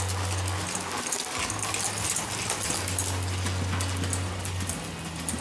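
Paint horse's hoofbeats on the soft sand-and-dirt footing of an indoor arena as it moves at a slow walk under saddle, scattered light thuds and clicks. A low hum comes and goes underneath.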